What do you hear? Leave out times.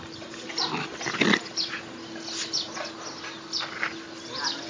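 Dogs play-fighting, with short yelps and snarls now and then, over scattered high bird chirps.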